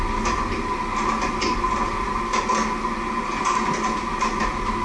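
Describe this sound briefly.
Steady hum and whine of a running kitchen appliance, under scattered light clicks and clinks of utensils and dishes being handled.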